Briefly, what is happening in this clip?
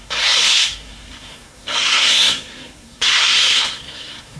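The sharpened blade of a Japanese kitchen knife slicing through a sheet of printer paper again and again as a sharpness test.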